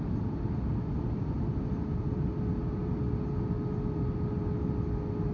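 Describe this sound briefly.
Cabin noise inside an Airbus A321 airliner descending to land.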